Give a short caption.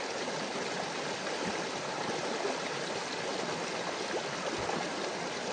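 Fast-flowing forest stream rushing and splashing over rocks and small cascades, a steady rush of water.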